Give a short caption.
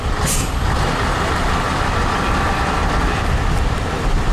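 Scania V8 truck with straight open exhaust stacks pulling away, its engine running loud and low.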